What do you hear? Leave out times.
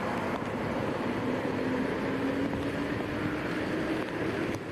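An engine running out of view.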